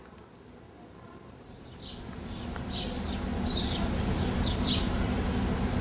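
Outdoor ambience fading in about two seconds in: small birds chirping, short high calls about once a second, over a steady low rumble.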